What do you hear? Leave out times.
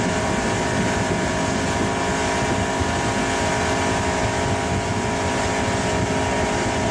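Motorboat engine running at speed while towing, over a steady rush of wind and water wash.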